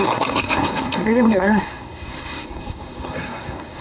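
Human voices only: a burst of laughter tailing off at the start, then one short wordless voiced sound, rising then falling in pitch, about one and a half seconds in. After that only quiet outdoor background.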